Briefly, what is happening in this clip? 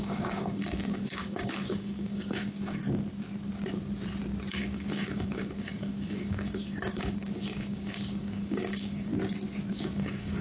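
Gym chalk balls crushed and crumbled between the fingers over a bowl of chalk powder: dense, irregular crunchy crackles.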